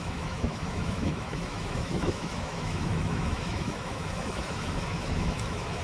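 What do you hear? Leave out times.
Storm-force nor'easter wind buffeting the microphone in gusts, a heavy, constant low rumble, over the steady wash of heavy surf.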